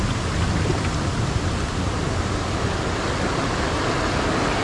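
Sea surf washing over a boulder shore in a steady rush, with wind rumbling on the microphone.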